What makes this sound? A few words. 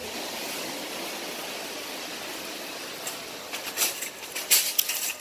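ambient noise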